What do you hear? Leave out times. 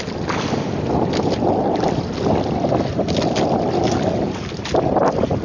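Steady rumbling wind noise buffeting the microphone on an open boat at sea, rising and falling in strength.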